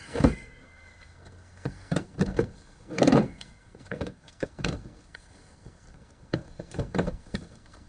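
Irregular knocks and clunks, a dozen or so sharp ones spread throughout, of a plastic pickup-truck taillight assembly being handled and fitted back into the body.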